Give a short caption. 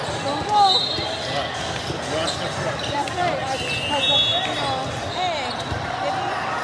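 Volleyball gym ambience: a steady babble of many voices echoing in a large hall.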